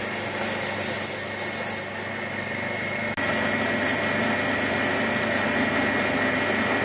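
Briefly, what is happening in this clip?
Bench belt sander running, with a linen micarta knife handle and its G10 liners pressed against the abrasive belt to shape it: a steady motor hum under a grinding hiss that rises and falls with the pressure.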